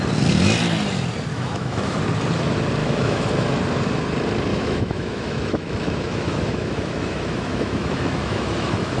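A scooter in motion: engine running under steady wind and road noise, with a brief louder swell about half a second in.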